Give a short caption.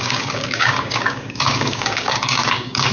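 Metal spoon stirring ice cubes and lime in a disposable plastic cup, with quick, irregular clinks and rattles of ice against spoon and cup.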